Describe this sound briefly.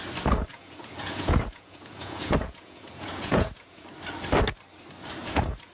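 Automatic zipper bag making machine running.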